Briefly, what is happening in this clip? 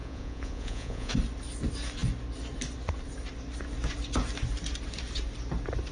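A boxer puppy and a small dog play-wrestling: scattered light thumps, scuffles and paw clicks on a rug and wooden floor, a few louder knocks among them.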